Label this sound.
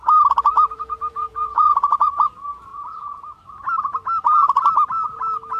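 zebra dove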